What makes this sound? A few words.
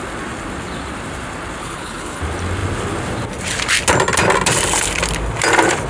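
mortar and pestle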